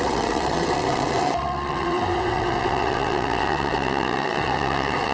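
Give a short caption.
Heavy mining machinery at work.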